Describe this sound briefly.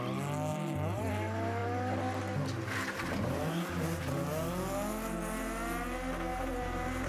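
Naturally aspirated 20-valve 4A-GE four-cylinder of a Toyota AE86 Trueno revving up and down over and over as the car slides, with tyres skidding and squealing on damp pavement.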